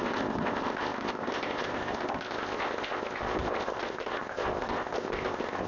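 Many people running on cobblestones: a dense, irregular clatter of hurried footsteps.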